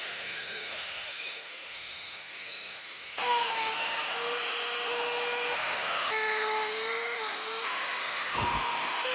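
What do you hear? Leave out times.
Power tools carving and sanding wood, heard as a run of short clips.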